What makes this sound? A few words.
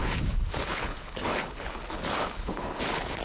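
footsteps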